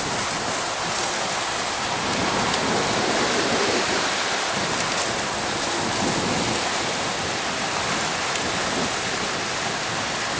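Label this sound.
wind and surf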